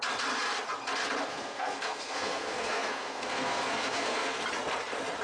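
A mobile crane toppling over on the quay and the fishing boat it was lifting crashing down into the water: a loud, noisy crash beginning just after the start, followed by repeated bangs and clattering knocks of metal and hull.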